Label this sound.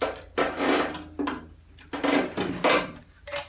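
hose cutting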